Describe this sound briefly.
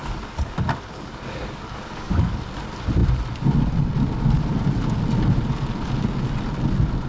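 Heavy rain falling on a car's roof and windscreen, heard from inside the car.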